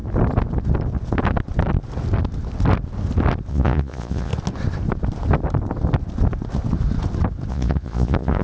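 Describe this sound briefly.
Hoofbeats of a racehorse galloping flat out in a steeplechase, heard close from the saddle, with other horses galloping alongside. A strong low wind rumble on the microphone runs under the hoofbeats.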